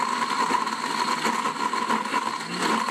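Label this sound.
blender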